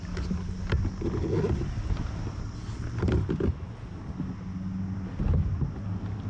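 Sounds of a fishing kayak out on the water: a steady low hum broken by several sharp knocks. The loudest knock comes about three and a half seconds in and another about five and a half seconds in.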